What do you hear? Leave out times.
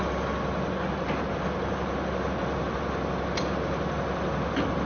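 Akerman H7MC wheeled excavator's diesel engine running with its hydraulics working as the upper structure slews round and the boom and scrap grab move.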